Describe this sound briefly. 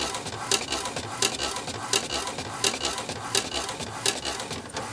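Home printer printing a page: a continuous run of rapid mechanical clicks and whirring over a faint steady hum.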